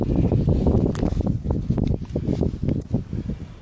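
Handling noise and rustling close to the microphone: irregular crackles and thumps as a handheld camera is moved and turned around against the fabric of a camouflage hunting blind, easing off a little near the end.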